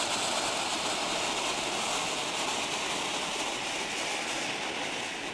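Pyro Art Vulcan Fantasy ground fountain firework spraying sparks with a loud, steady hiss that starts to die away about four and a half seconds in as the fountain burns down.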